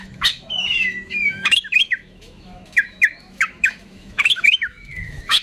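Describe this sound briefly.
Oriental magpie-robin (kacer) singing almost without pause: a fast, varied run of short whistles, sweeping notes and sharp clicks, broken by only brief gaps.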